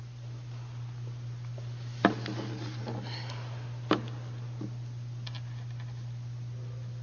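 Papers being set down and handled on a lectern, picked up by its microphone: two sharp knocks about two and four seconds in with paper rustling between them and a few faint ticks after. A steady low electrical hum runs underneath.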